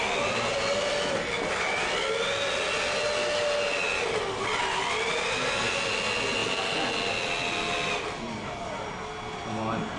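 Small electric drive motors of a wheeled robot whining, the pitch sliding up and down as the robot speeds up, slows and turns; the whine breaks off briefly twice.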